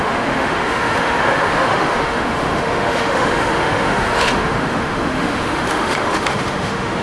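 Steady wash of street traffic noise, cars passing on a wet road, with a few sharp clicks and knocks from the camera mount being handled, about halfway and again near the end.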